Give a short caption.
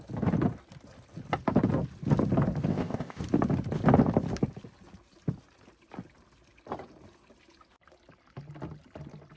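Water being poured and splashing in uneven bursts.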